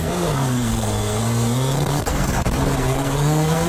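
Small 800cc turbocharged engine of a Lada-based Porsche replica revving as the car is driven hard, its pitch dipping about a second in and then climbing steadily toward the end.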